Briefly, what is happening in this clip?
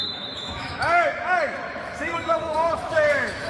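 Basketball game sounds in an echoing gym: a ball bouncing on the hardwood floor, sneakers squeaking, and indistinct shouts and chatter from players and spectators.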